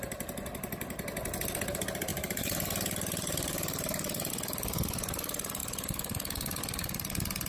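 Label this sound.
boat engine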